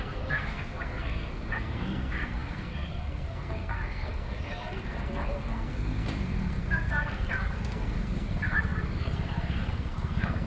Zhongshan Park, Luodong Township - in the Park
in the Park, Hot weather, Traffic Sound
Luodong Township, Yilan County, Taiwan, 27 July 2014